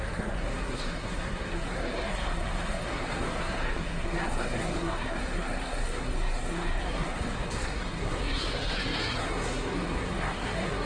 行天宮, Taipei City - walking in the temple
Walking through the temple inside, Binaural recordings, Zoom H4n+ Soundman OKM II
Taipei City, Taiwan, 20 January 2014